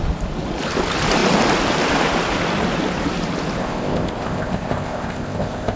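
Wind and the wash of the sea, swelling about half a second in and slowly dying away, over a steady low rumble of wind on the microphone.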